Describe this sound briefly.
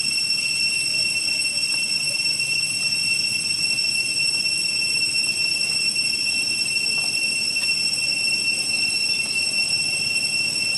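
Cicadas droning: one steady, high-pitched whine that holds unchanged throughout.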